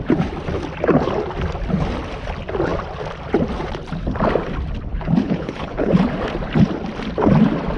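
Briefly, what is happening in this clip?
Kayak paddle strokes.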